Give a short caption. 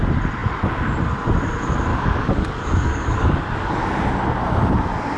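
Wind buffeting the microphone and road noise from riding a Dualtron electric scooter at speed through city traffic, a steady rushing rumble, with short faint high beeps now and then.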